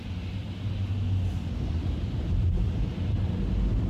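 Cabin noise of a Tesla electric car pulling away from a stop on a wet road: a low rumble of tyres on water with a faint hiss, growing slightly louder as the car speeds up, with a few soft low thumps near the end.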